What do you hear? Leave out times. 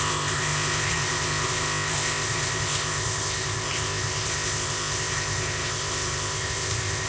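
A steady low electric hum with several fainter steady higher tones, unchanging throughout, over faint scattered small splashes of water.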